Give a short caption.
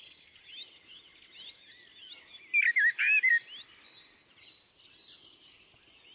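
Common blackbird singing.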